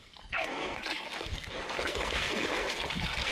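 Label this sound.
fish splashing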